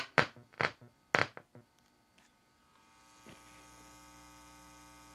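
A handful of sharp pops from the speaker of a 1965 Admiral solid-state stereo amplifier as a test capacitor is touched from a transistor collector to ground, then a brief quiet while the capacitor shunts the signal. About three and a half seconds in, a steady hum with hiss comes back through the speaker. This is the fault noise arising in the amplifier after the volume control.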